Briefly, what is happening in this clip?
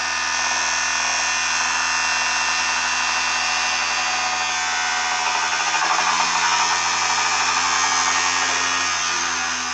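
Vibrating toothbrush motor buzzing steadily inside a floating aluminium foil tray.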